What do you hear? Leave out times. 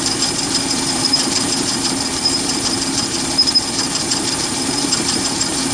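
Chinese mini lathe running steadily, its motor and drive giving a constant hum with a high whine, as a cutter spinning in the chuck mills a brass part held in a toolpost vice.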